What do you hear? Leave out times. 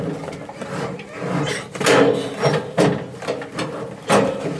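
Washing machine being shifted down a staircase: a series of separate knocks and bumps as its metal cabinet is tipped and set down.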